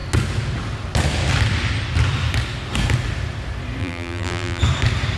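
A volleyball struck with an overhand serve, a sharp slap of hand on ball, then the ball hitting and bouncing several times on a hardwood gym floor, each impact echoing in the large hall.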